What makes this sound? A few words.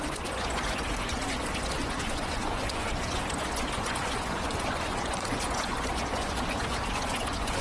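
underground train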